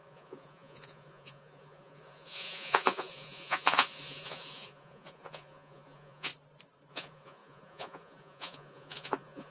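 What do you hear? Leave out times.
Small metal clicks and clinks as brass fittings of an AC low-pressure switch are handled and threaded together.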